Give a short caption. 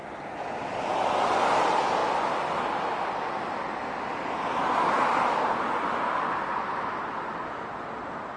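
Freight train boxcars rolling past, a steady rumble of wheels on rails that swells and fades several times.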